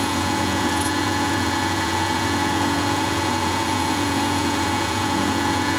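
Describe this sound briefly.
Ganesh CNC lathe spindle running at speed while the parting tool turns the profile on a 3/8-inch aluminium bar.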